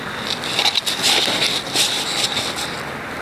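Gasoline splashed from a plastic gas can onto a small kindling fire, which flares up with crackling and a few sharp pops from about a half to two and a half seconds in, over a steady background hiss.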